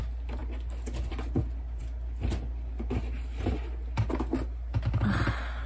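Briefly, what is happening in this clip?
Scattered light clicks and knocks of small plastic doll heads being handled and set down.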